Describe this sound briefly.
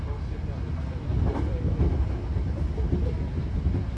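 Hankyu Kobe Line electric train running at speed, heard from inside the carriage.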